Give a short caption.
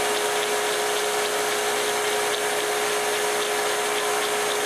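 Belt grinder running steadily with a constant hum while a large Bowie knife's edge is sharpened against the slack part of an 800-grit belt, the belt hissing against the steel.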